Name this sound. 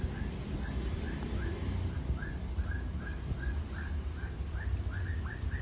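animal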